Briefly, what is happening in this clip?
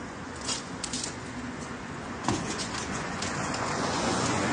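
A portable basketball hoop being forced over, with a few knocks and clanks.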